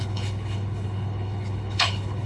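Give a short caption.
A steady low electrical hum, with two sharp clicks.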